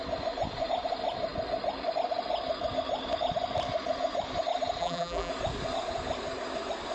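Steady trickling, gurgling water sound with a constant wavering hum underneath.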